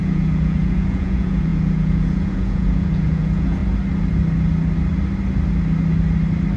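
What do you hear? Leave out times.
Cabin noise inside a Boeing 737-800: the CFM56-7B turbofan engines and airflow make a steady low drone.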